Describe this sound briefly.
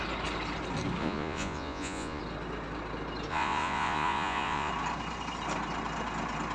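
Crane truck's engine running steadily while its boom crane hoists a boat hull on straps.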